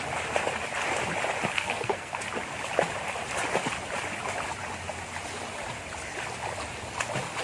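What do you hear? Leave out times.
Swimmers splashing in pool water, kicking and paddling, with a steady wash of churned water and many small slaps and drips.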